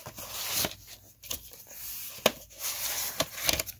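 Plastic VHS cassette and its case being handled: light scraping and rubbing with scattered sharp clicks, the loudest about two and a half seconds in.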